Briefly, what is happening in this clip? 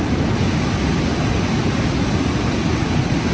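Steady, loud rushing noise, unchanging throughout.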